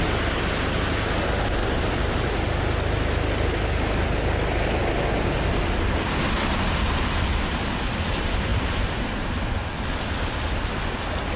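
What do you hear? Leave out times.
Ocean surf washing steadily over a rocky intertidal shore, an even rushing with a deep low rumble underneath.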